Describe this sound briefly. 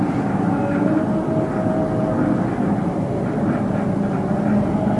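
Steady low background rumble with faint, shifting tones running under it and no distinct knocks or taps.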